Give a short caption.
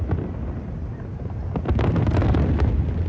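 Aerial fireworks shells bursting in rapid succession: deep booms run together into a rumble, with many sharp cracks and crackles on top.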